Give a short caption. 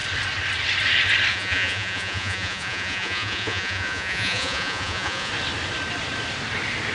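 Amtrak Superliner bilevel passenger cars rolling past: steady wheel-on-rail rumble with clicking over rail joints and a steady high whine.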